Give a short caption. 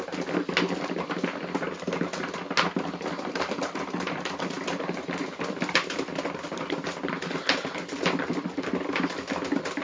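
A flock of pigeons pecking seed off a loft floor: a dense, irregular patter of quick beak clicks, like fast typing.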